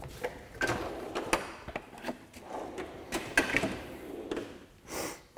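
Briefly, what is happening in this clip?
Metal hand tools being picked up and handled: a run of clicks, light clanks and short scrapes.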